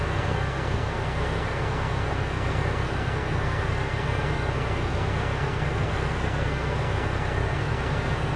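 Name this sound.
pressure washer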